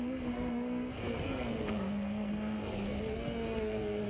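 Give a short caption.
Rally car's engine heard from inside the car, pulling hard at high revs.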